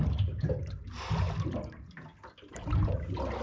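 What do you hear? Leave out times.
Water sloshing and splashing against a small boat's hull in uneven surges.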